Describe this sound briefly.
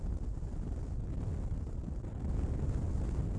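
Wind rushing over the microphone of a helmet-mounted camera on a moving motorcycle, with the bike's engine and road noise underneath.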